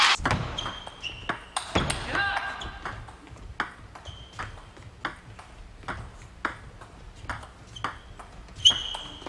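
A loud shout lasting under a second at the start, then a table tennis rally: the celluloid ball clicking sharply off bats and the table in a steady back-and-forth, about two hits a second, with a few short high squeaks of shoes on the court floor.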